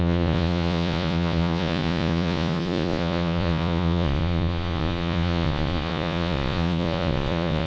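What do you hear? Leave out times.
Hexacopter's electric motors and propellers whining steadily, the pitch shifting a little as it manoeuvres, with wind rushing over the onboard microphone.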